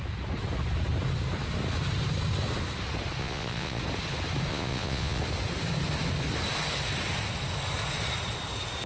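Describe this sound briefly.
Eight turbofan engines of a B-52H Stratofortress running at high thrust as the bomber rolls down the runway.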